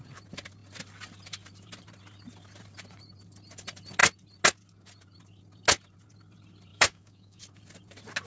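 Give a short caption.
Pneumatic staple gun firing staples into chicken wire and a wooden frame.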